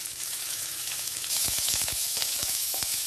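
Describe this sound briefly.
Drumstick leaves sizzling in ghee in a stainless steel pan.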